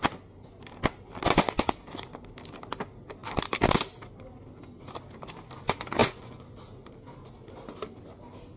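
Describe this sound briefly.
Thin clear plastic clamshell food container crackling and clicking as it is handled and its lid pulled open.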